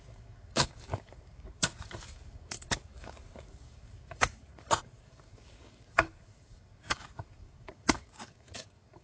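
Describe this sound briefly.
A blade chopping.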